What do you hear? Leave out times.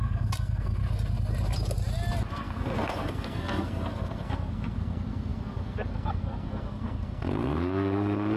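Off-road 4x4 engines running under load as the vehicles crawl down a steep dirt slope.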